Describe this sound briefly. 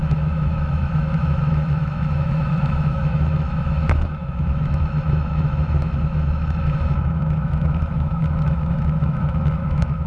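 Steady rumble of road and wind noise picked up by a camera mounted under a road bike's handlebars, the tyres rolling over rough, cracked asphalt.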